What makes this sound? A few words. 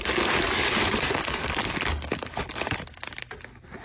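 plastic bag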